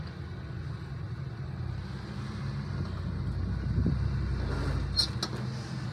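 Ford Explorer's engine running at low revs as it crawls over rock, swelling briefly about four seconds in. A few sharp clicks follow soon after.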